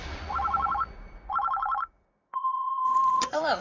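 Telephone ringing twice in short trilling bursts, then a click and a steady beep about a second long, like an answering machine's beep before a recorded message.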